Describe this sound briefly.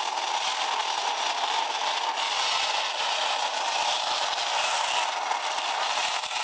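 Many pocketbike engines, small two-strokes, running and being revved together: a loud, steady mass of high-pitched engine noise with pitches rising and falling within it.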